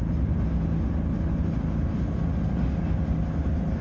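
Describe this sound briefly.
Blackpool tram no. 715 running along street track, heard from inside the car: a steady rumble of wheels and running gear.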